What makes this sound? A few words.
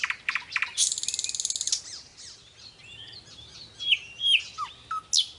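nightingale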